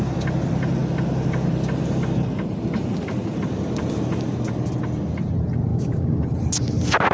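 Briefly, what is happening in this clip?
Semi-truck engine and road noise heard inside the moving cab.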